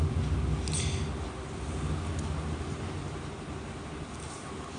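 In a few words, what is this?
vehicle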